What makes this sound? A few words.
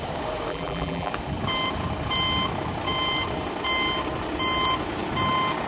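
truck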